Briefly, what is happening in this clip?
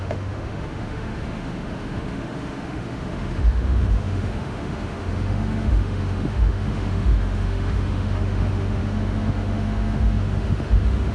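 Car driving slowly along a wet unsealed driveway, heard from inside the car: a steady low engine hum with tyre noise and scattered low bumps from the uneven surface.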